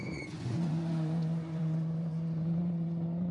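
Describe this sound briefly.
A small hatchback rally car driving past at speed on a wet road.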